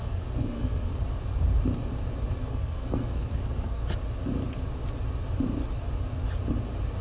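A calico mother cat purring while her kittens nurse: a low, steady rumble that swells about once a second with her breathing.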